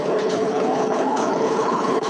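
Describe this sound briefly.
Cabin sound of a Metro city bus under way: engine and drivetrain running.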